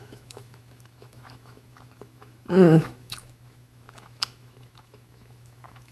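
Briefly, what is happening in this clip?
Close-up eating sounds of ramen noodles: wet chewing and small mouth clicks.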